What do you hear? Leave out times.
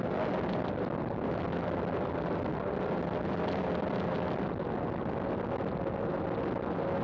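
Twin Mercury OptiMax 300XS two-stroke V6 outboards running hard on a high-speed powerboat run at about 120 km/h, a steady engine drone mixed with the rush of wind and spray.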